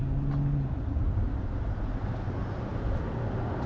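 Street traffic: a car's low engine hum fades out about a second in, leaving a steady low road rumble.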